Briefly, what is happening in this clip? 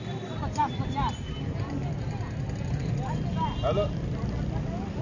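Open-air street market: scattered voices talking nearby over a steady low rumble of traffic.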